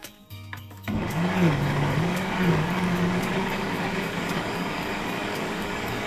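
Saga countertop blender switching on about a second in and running at full speed, chopping sliced apple, pear and lemon in liquid into a purée. Its motor tone dips and rises a couple of times as it catches the fruit chunks, then settles to a steady whirr.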